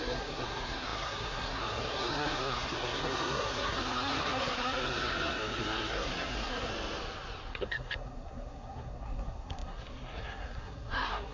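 Syma X8HG quadcopter's brushed motors and propellers whirring as it comes in to land, the pitch wavering up and down with the throttle, heard through its onboard camera. The motors cut out about seven and a half seconds in as it settles in the grass, followed by a few light clicks.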